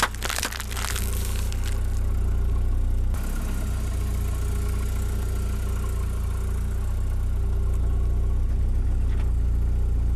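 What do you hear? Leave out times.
Car engine idling low and steady close to the ground while a tyre rolls over and crushes small objects.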